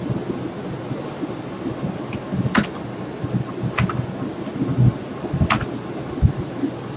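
Computer keyboard being typed on slowly: a few scattered key clicks a second or so apart, with a couple of duller knocks, over a faint hiss.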